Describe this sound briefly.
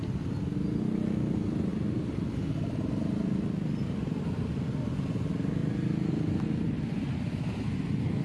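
Engines of a large column of motorcycles running together at riding speed: a steady, loud drone whose pitch wavers as riders ease on and off the throttle.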